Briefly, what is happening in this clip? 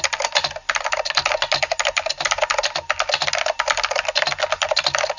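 Fast typing on a Zenith ZKB-150 keyboard with smooth, linear green Alps switches, each keystroke a sharp clack. The board's built-in solenoid-like speaker gives audio feedback with every keypress.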